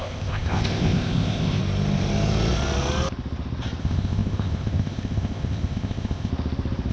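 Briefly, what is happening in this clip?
Street ambience of people talking and motorcycle engines running, with a steady low hum.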